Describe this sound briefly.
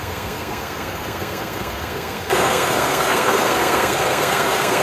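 Creek water rushing over boulders in a small cascade.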